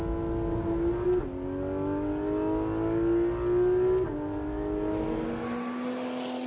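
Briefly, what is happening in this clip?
Porsche 911 GT3 RS's 4.0-litre naturally aspirated flat-six heard from inside the cabin under hard track driving. The engine note climbs with the revs and drops sharply at each quick PDK upshift, several times over.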